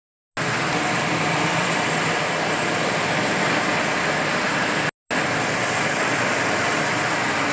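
Terrazzo floor grinding machine running steadily, its motor and grinding head working the wet chip floor. The sound starts suddenly just under half a second in and drops out for a moment about four and a half seconds in.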